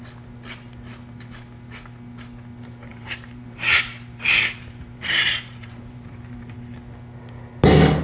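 Two fiberglass antenna mast sections being screwed together by hand at their metal threaded coupling: light clicks, then three short rubbing rasps as the sections are twisted.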